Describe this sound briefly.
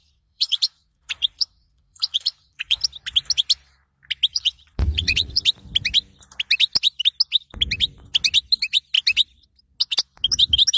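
European goldfinch chattering.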